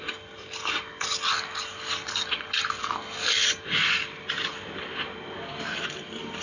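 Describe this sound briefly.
Soft freezer frost being crunched between the teeth and scraped off the freezer wall with a spoon, in irregular scratchy strokes.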